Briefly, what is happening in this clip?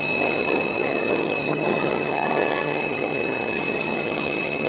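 New York City subway train pulling into the station alongside the platform, its cars rumbling over the rails with a steady high-pitched squeal on top.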